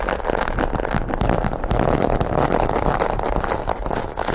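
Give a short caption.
Fingertips rubbing and scratching directly on a microphone's body, a dense crackling rustle full of fine clicks, the close-up ASMR imitation of hair washing.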